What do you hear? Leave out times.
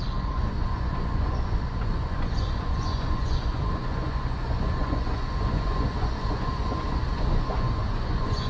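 Washington Metro train running on the rails, a steady rumble with a steady high whine. Short, high wheel squeals come again and again throughout.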